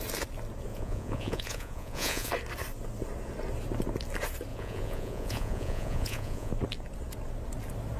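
Eating up close: bites and chewing of a soft cream puff and mille crêpe cake. Short clicks and smacks come scattered over a steady low hum, with a couple of longer crunchy-sounding bites about half a second and two seconds in.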